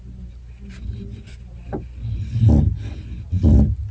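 Oil pastel being drawn across construction paper in short strokes, with two louder scraping strokes near the end.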